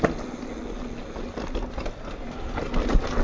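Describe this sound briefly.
Mountain bike rolling along a dirt trail: rumbling tyre noise with the bike knocking and rattling over bumps, a few sharp knocks standing out.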